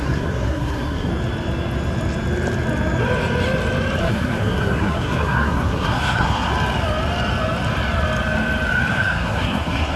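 Electric motor and geartrain of a Traxxas TRX-4 K5 Blazer RC crawler whining as it crawls, the pitch wavering up and down with the throttle, over a steady low rumble.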